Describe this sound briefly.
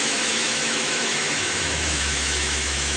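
Steady hiss of a Bijur SprayMist mist-coolant nozzle blowing shop air and coolant, over the steady hum of a Harrison 10-AA lathe turning a grade 8 bolt.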